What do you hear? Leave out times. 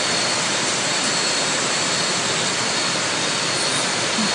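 Steady outdoor night ambience: an even hiss with a continuous high-pitched insect drone, broken now and then by light clicks of spoons on plates.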